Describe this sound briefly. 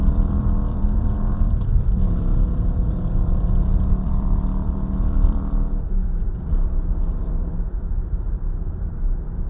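Car driving, heard from inside the cabin: a steady low engine and road rumble.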